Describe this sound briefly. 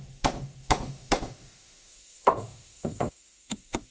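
Claw hammer driving nails into wooden floorboards.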